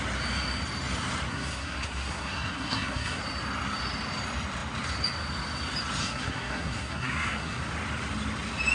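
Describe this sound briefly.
Freight train of autorack cars rolling past: a steady low rumble of wheels on rail.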